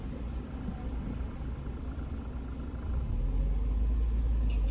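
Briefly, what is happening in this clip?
Low rumble of a car moving in slow city traffic, swelling and dropping several times as it pulls forward and eases off.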